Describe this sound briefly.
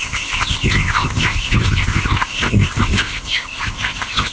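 A large flock of hens clucking and chattering, with many short, overlapping calls throughout.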